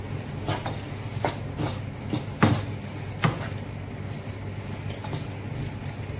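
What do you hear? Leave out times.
Wooden spatula stirring minced beef and chopped tomatoes in a non-stick frying pan, scraping and knocking against the pan at irregular intervals.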